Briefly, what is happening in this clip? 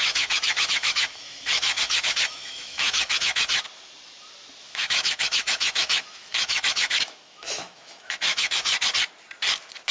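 An olive wood bracelet being hand-sanded with sandpaper.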